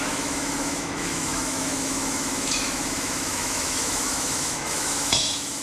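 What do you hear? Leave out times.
A steady hum through the workshop.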